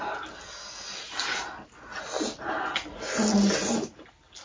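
People slurping noodles, drawing them in noisily in several bursts; the longest runs about a second, from around three seconds in.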